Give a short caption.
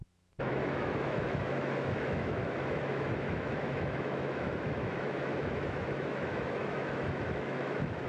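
Steady rushing noise of wind on the microphone and the cruise boat's engine running.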